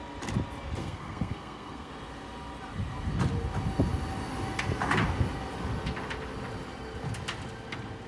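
Refuse lorry's rear Terberg OmniDEL bin lift raising and tipping a wheelie bin over the running truck, with repeated knocks and clanks as the bin is lifted and emptied into the hopper. The clatter is loudest a few seconds in.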